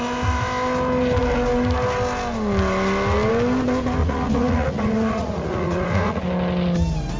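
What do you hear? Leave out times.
Dodge Viper drift car's V10 engine held at high revs with tyres squealing through a long drift.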